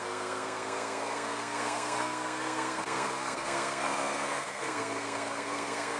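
Carbureted motorcycle with a stock silenced exhaust running while riding along, its engine note steady with wind and road noise. About four and a half seconds in, the pitch dips briefly, then settles again.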